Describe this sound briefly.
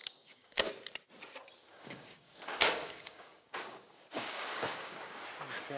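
Hand staple gun firing staples through roof underlay membrane into a purlin.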